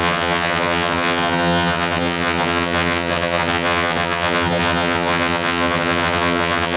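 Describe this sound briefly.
The Carbon River, a glacier-fed river running high, raging through whitewater over boulders: a loud, steady rush of water.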